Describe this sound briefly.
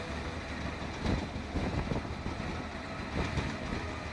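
Heavy construction machine's engine running steadily, with wind buffeting the microphone and several brief knocks through it.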